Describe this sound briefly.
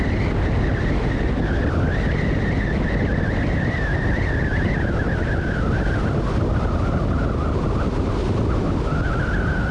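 Motorcycle on the move at steady road speed: heavy rush of wind and road noise with a high whine running through it that wavers a little in pitch.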